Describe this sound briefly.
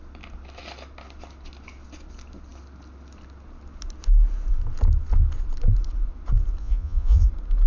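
Handling noise right at the microphone: a plastic water bottle crinkling, with a string of low bumps and clicks as it knocks on the table.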